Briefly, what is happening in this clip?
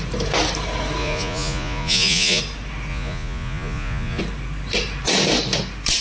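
Steel gearbox gears and a pair of pliers clinking and clicking against each other as a gear is fitted onto the shaft of a Bolero Camper manual gearbox.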